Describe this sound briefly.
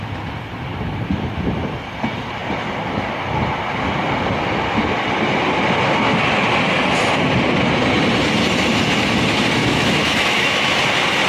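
Two coupled Class 153 diesel railcars drawing in alongside the platform: their underfloor Cummins diesel engines and steel wheels on the rails.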